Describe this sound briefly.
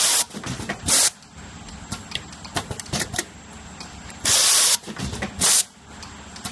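Automatic USB A female connector soldering machine cycling.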